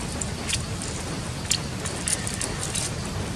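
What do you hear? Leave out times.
Close-up eating sounds: a person biting into and chewing crisp spit-grilled water snake.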